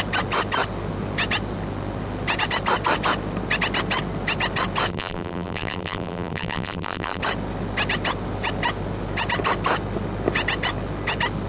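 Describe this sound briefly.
Great tit nestlings begging for food.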